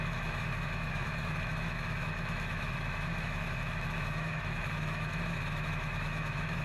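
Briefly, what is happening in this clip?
Supercharged Pro Mod drag car engine idling steadily and loudly, heard from inside the cockpit.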